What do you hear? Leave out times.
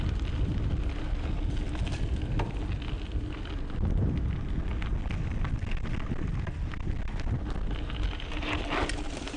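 Mountain bike riding a rough dry-grass singletrack, with heavy wind rumble on the camera's microphone and the bike rattling over the ground.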